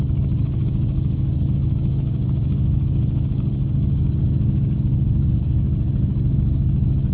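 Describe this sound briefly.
Helicopter in flight heard from inside the cabin: a steady low drone of engine and rotor with no change.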